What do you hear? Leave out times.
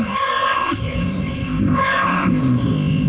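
Hereford bull bellowing in a challenge to rival bulls nearby.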